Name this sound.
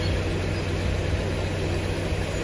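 car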